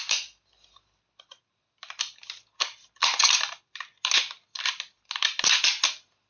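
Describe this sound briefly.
Shotgun shells being pulled from belt caddies and pushed one after another into a shotgun's magazine tube: bursts of sharp metallic and plastic clicking, with short pauses between groups.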